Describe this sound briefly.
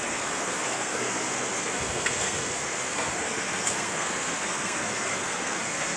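A steady, even rushing noise with no distinct events, like running water.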